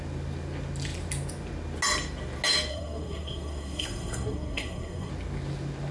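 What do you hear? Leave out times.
Cutlery on a ceramic plate while eating: small clicks and scrapes of a knife and fork.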